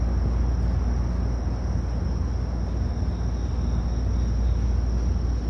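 Crickets chirping in one steady, high continuous trill, with a fainter, lower trill joining in the middle. A low rumble sits underneath.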